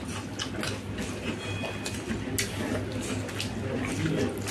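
Eating by hand: rice being mixed with egg omelette curry and chewed, giving scattered short wet clicks and smacks over a steady low hum.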